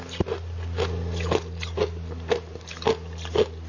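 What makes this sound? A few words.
ice crunching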